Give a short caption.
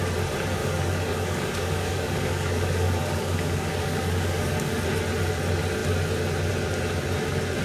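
Steady low mechanical hum of a kitchen appliance's motor running.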